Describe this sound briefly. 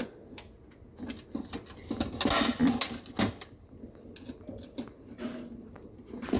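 Hands working on a dishwasher's sheet-metal tub frame during reassembly: scattered clicks and knocks.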